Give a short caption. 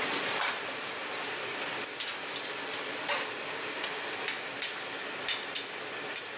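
King crab legs sizzling in garlic butter in a frying pan, with a steady frying hiss.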